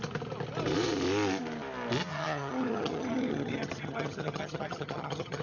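2006 Yamaha Banshee's twin-cylinder two-stroke engine, fitted with DP expansion-chamber pipes, being blipped on the throttle while stationary. Its pitch climbs and drops in several revs, the sharpest about one and a half seconds in, falling away over the next second.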